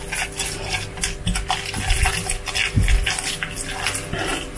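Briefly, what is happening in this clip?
Thick yogurt-and-mayonnaise tarator sauce being stirred with a spatula in a glass measuring jug, in quick, irregular strokes. A faint steady hum runs underneath.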